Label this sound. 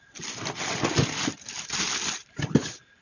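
plastic bag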